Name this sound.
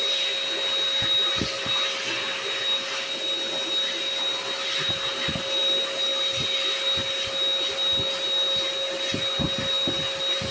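hand dryer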